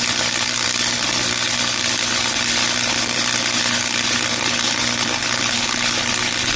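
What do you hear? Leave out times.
Harbor Freight Chicago Electric Flux 125 AC flux-core wire welder arc crackling and sizzling steadily through one continuous bead on 1/8-inch wall steel square tubing, run at maximum heat with wire speed 8, with a steady low hum underneath.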